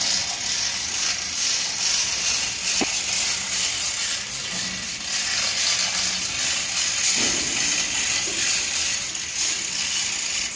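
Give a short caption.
Manual chain hoists being worked to lower a suspended steel hopper cone.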